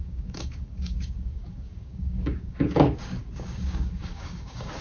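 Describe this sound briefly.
Small scissors snipping a few times through thin fabric.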